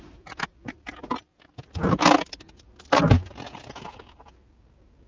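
Kitchen clatter: a spoon knocking and scraping in a slow cooker's crock while the sauce ingredients are mixed. It is a string of sharp knocks and scrapes, the loudest about three seconds in.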